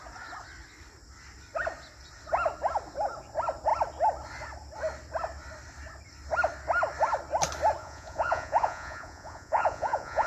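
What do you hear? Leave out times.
Birds calling.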